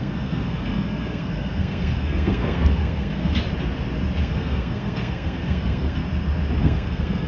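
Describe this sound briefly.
Steady low rumble of trains heard from inside a Sounder commuter coach as a BNSF freight train passes close alongside.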